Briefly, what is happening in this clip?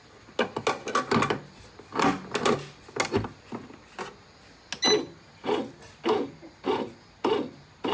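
Bread machine kneading dough.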